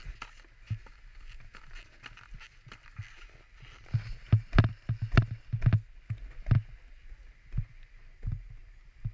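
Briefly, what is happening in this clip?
A snowboard sliding and scraping over packed snow, with wind buffeting the rider's camera microphone: a steady low rumble and hiss, broken by many sharp knocks as the board chatters over bumps.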